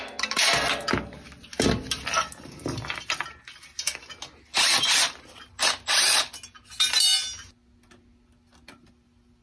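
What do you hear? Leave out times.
Cordless driver running in several short bursts to take the screws out of a blower motor's mounting bracket, with clatter from handling the motor and bracket.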